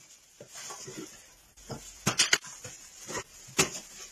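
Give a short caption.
Hand woodworking on a bench.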